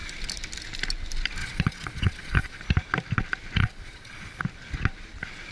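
Santa Cruz V10 downhill mountain bike running fast over a rough dirt trail, with a steady rush of tyre and wind noise. A string of sharp clunks and rattles from the bike over bumps comes between about one and a half and five seconds in.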